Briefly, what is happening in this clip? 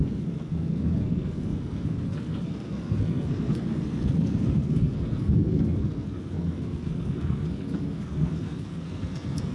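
Thunder rumbling over steady rain during a moderate thunderstorm.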